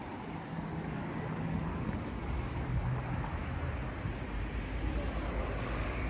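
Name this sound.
vehicle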